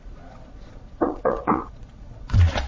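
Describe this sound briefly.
Three quick knocks.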